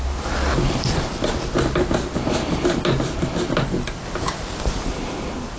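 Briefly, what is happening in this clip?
Scattered light clicks and taps of a metal M.2 heatsink cover being handled and screwed down onto a motherboard with a screwdriver.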